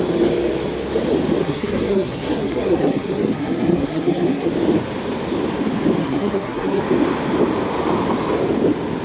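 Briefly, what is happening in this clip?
Wind buffeting the microphone on a moving bicycle, a steady low rumble, with traffic on the road alongside.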